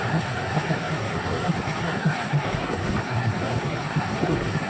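Diesel-engined corn sheller running under load as corn cobs are fed into it: a steady engine drone with the continuous clattering rattle of the threshing drum and pouring kernels.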